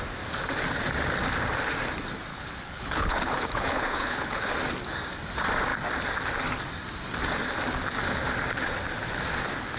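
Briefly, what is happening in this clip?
Trek Slash 9.8 mountain bike descending a dirt trail: tyres rolling over dirt with the bike rattling and knocking over bumps.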